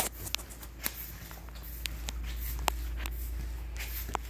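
Footsteps on a ceramic tile floor: irregular sharp taps and scuffs, the loudest just after the start, over a low steady hum.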